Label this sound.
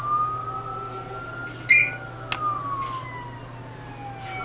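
siren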